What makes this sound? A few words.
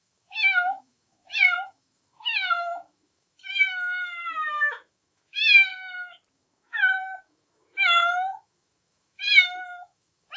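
cat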